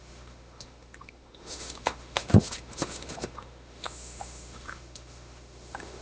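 A person chewing a hard gumball, the mouth close to the microphone: a run of crunches and wet clicks from about one and a half seconds in, the loudest in the middle, then a short hiss about three and a half seconds in.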